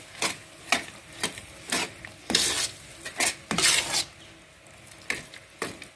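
A spoon stirring thick semolina, cream and sugar in a metal pot, knocking and scraping against the pot about twice a second. The strokes ease off for a moment in the middle.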